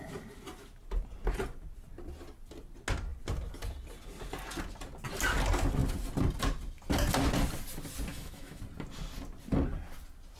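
Plastic case top of a TRS-80 Model 4 computer being lowered and fitted back down over the keyboard, with scrapes and knocks and a loud clatter of the case seating about six and a half seconds in.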